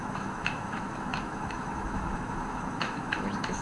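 Tarot cards being shuffled and handled: a scattering of light clicks and snaps over a steady hiss.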